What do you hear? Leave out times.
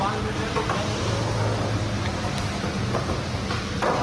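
Skateboard wheels rolling over rough concrete, with a steady hiss of rain behind.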